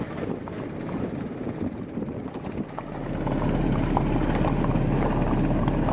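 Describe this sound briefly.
Horses' hooves at a walk under a steady low rumble.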